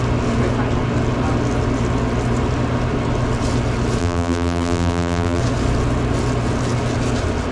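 Steady machine hum: a low drone with fainter steady tones above it, over an even rushing noise; the low drone fades away near the end.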